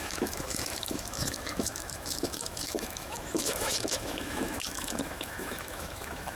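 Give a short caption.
Close-miked mouth sounds of a person chewing a mouthful of chicken rice eaten by hand.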